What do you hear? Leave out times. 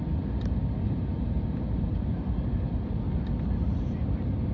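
Airbus A320neo cabin noise during the descent to land: a steady, loud roar of engines and airflow with a faint steady hum running through it.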